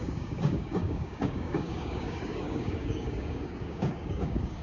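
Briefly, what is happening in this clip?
GO Transit bilevel passenger coaches rolling past: a steady low rumble of steel wheels on rail, with irregular sharp clacks from the wheels, several of them coming in pairs.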